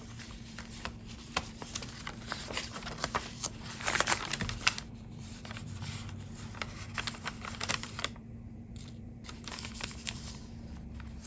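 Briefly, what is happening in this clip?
Paper pages of a handmade junk journal being handled and turned: continuous rustling and crinkling of crumpled kraft and ledger paper.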